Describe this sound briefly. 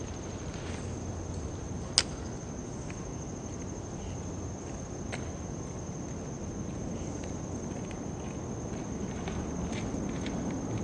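An insect's steady high-pitched buzz over a low outdoor rumble.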